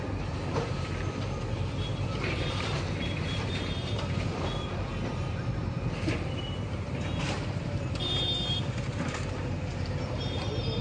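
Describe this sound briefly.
JCB backhoe loader's diesel engine running under load as its bucket tears down a brick shop front, with several knocks and crashes at irregular intervals.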